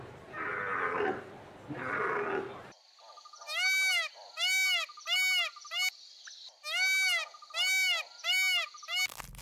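Sheep bleating several times, then an Indian peafowl (peacock) calling loudly in two runs of about four arched, wailing calls each, starting about three seconds in.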